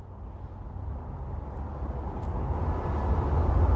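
A low, steady rushing rumble that grows gradually louder.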